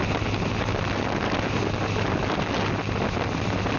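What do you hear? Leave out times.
Small harbour ferry's engine running steadily under way, a constant low hum.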